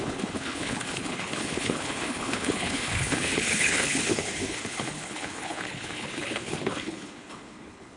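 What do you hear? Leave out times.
Mountain bikes descending a dirt forest trail close by: knobby tyres crunching over dirt and twigs, with the bikes rattling and many short clicks and knocks. It is loudest as a rider passes near.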